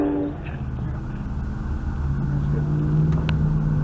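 A diesel locomotive's air horn chord ends about half a second in. It gives way to the low steady drone of passing BNSF freight diesel locomotives, which rises slightly in pitch and cuts off abruptly near the end.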